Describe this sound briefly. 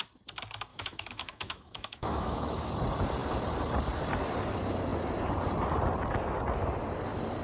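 Small motorcycle's engine running as it is ridden through city streets, a steady low drone mixed with wind and road noise.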